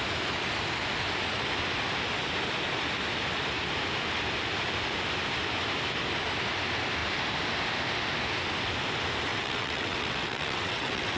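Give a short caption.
River water pouring over a low dam's spillway, a loud, steady rush of falling whitewater that keeps up without change.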